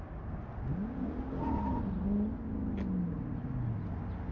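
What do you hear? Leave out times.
Wind rumbling on the microphone.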